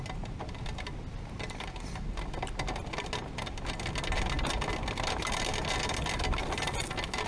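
Rain pattering on an RV's roof and windows, getting heavier as it goes, over a low rumble of wind buffeting the RV at the start of a thunderstorm.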